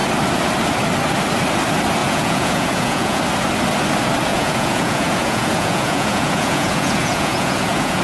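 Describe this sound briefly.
Whitewater river rapids rushing, a steady loud wash of water.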